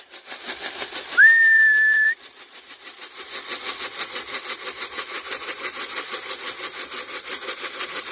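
One whistled call to the pigeons, rising then held for about a second. Then a quick, even rattle of about six shakes a second, as of grain shaken in a feed can to call racing pigeons down into the trap. The rattle stops shortly before the end.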